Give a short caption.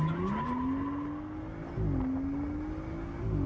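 BMW 3 Series engine under hard acceleration, heard from inside the cabin.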